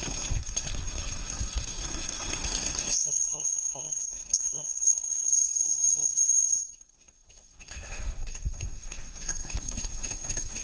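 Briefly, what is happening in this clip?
Small live-steam model steam roller running, its little steam engine chuffing rapidly with a hiss of steam.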